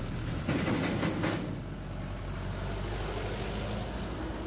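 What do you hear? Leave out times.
Mahindra Yuvo Tech+ 575 DI tractor's diesel engine running as it pulls a trailer loaded with mud.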